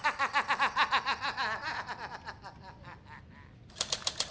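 A rapid laugh of many short pulses, falling in pitch and fading away over about three seconds. About four seconds in, typewriter keys start clacking quickly.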